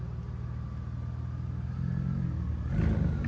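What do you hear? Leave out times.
Straight-piped Audi S4 turbocharged V6 running at a low, steady idle.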